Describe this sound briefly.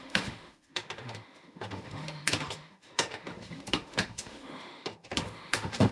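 Hand tools and metal parts of a garage door opener clicking and clattering on a workbench as its wiring and parts are worked loose: a string of irregular clicks and knocks with handling noise between.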